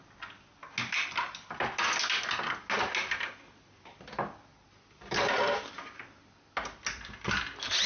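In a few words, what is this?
power screwdriver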